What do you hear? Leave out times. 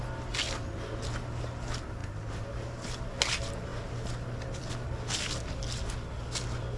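Footsteps of a person walking along a trail, irregular steps over a steady low rumble.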